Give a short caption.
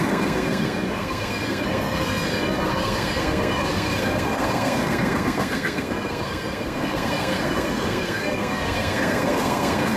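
Freight train of tank cars passing at speed: a steady loud rumble of steel wheels on rail, with a rhythmic clatter as the wheels cross rail joints. A thin, steady high tone sits over it.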